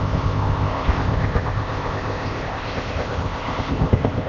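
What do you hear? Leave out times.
Express passenger train passing at speed behind a WDP-4D diesel locomotive: the locomotive's engine runs heavily.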